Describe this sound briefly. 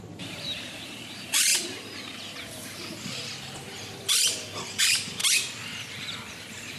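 Small birds chirping in repeated bursts over a steady low hum.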